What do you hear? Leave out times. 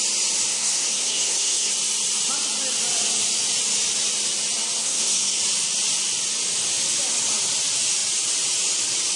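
Compressed-air plaster spray gun of a Wagner PC 830 screw-pump plastering machine hissing steadily as it sprays plaster, with a faint steady machine hum underneath.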